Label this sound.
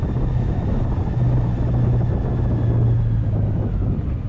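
vehicle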